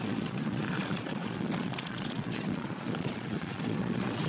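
Dog sled moving over packed snow behind running huskies: a steady rushing noise from the sled runners and wind on the microphone, with a few light clicks.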